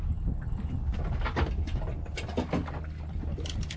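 Irregular splashes and knocks as a small gummy shark thrashes at the surface and is hauled out of the water beside the boat, over a steady low rumble.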